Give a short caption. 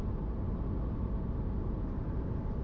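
Car driving at highway speed, heard from inside the cabin: a steady low rumble of road and engine noise.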